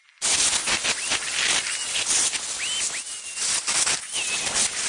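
Small birds chirping, a handful of short rising calls, over a continuous rough hiss that starts suddenly about half a second in.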